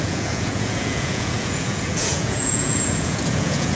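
City street traffic: a steady mix of motor scooter and car engines passing close by. About one and a half seconds in there is a short hiss, followed by a brief high squeal.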